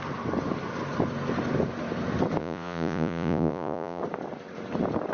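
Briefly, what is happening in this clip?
Cadillac Eldorado convertible's V8 engine running at low speed as the car rolls along, a steady low hum, with wind noise crackling on the microphone.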